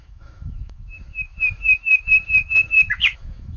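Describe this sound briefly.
A bird calling.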